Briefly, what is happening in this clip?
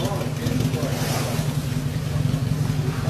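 Small pickup truck's engine running with a steady drone as it moves slowly under a heavy load.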